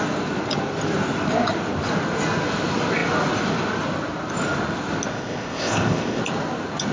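Background hubbub of a busy mall food court: a steady mix of distant voices and clatter, with a few sharp clicks, one early and two close together near the end.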